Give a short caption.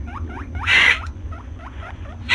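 Birds calling.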